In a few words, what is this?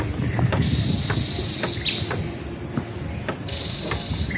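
bird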